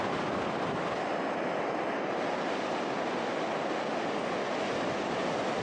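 Ocean surf breaking and washing ashore in a steady, even rush of noise.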